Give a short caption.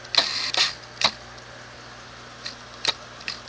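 Irregular sharp clicks from a camera's autofocus lens motor, with a few short whirring stretches, over a steady low hum.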